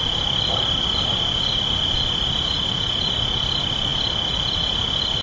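Steady high-pitched insect trill, like a cricket, over a faint hiss; it cuts off suddenly near the end.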